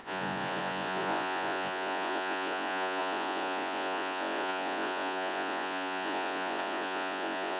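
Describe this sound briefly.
Fast mountain creek rushing over rocks in small rapids: a steady, loud rush of water.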